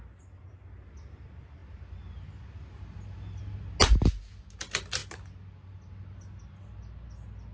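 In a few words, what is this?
rifle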